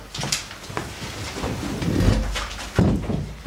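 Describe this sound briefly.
A string of short, irregular rustles and bumps close to the microphone, a few with heavy low thuds, from people shifting and handling things right beside it.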